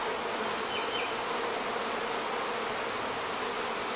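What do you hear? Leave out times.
Honeybee colony humming steadily at the open top of the hive. The hum is calm and quiet, which the beekeeper takes as a sign the bees are accepting a newly introduced queen.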